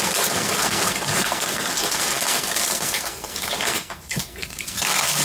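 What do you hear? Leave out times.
Close-miked chewing and mouth sounds of someone eating a spoonful of a rice, bean and meat burrito bowl.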